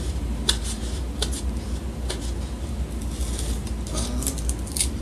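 Blue painter's tape being picked at and peeled off a painted foam seaplane float: scattered crackles and short rips, over a steady low hum.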